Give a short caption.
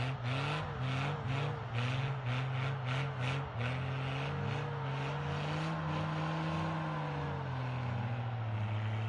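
Off-road 4x4 engines revving up and down under load as one vehicle tows another through deep snow.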